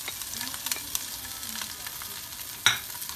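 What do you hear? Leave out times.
Shredded boiled chicken sizzling as it is scraped from a plate into hot oil and garlic in a non-stick frying pan with a slotted turner, a steady frying hiss with small crackles.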